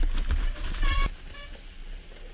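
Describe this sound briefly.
A mountain bike descending a rough, wet dirt trail, heard from a camera on the rider: a steady rumble of tyres and wind on the microphone, with rattles and knocks as the bike goes over roots and bumps.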